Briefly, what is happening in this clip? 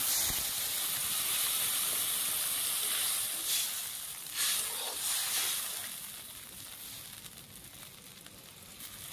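Water poured onto hot fried masala, ridge gourd and potato in a metal karahi.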